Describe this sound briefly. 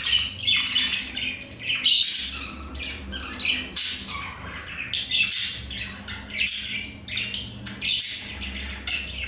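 Budgerigars chirping and chattering.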